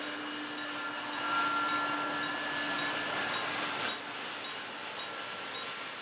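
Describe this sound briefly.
Freight train passing close by.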